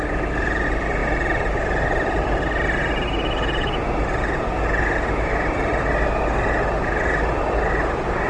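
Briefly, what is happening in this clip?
Night-time outdoor ambience.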